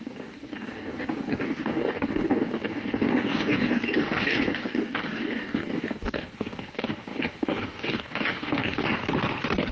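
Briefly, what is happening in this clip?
Horses galloping on dirt.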